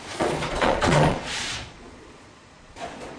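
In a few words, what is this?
footsteps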